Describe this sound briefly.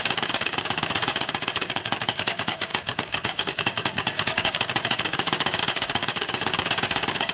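Stiff card clipped to a bicycle's rear frame flicking against the spinning spokes as the bike is ridden: a loud, rapid, continuous clatter that imitates a motorbike engine.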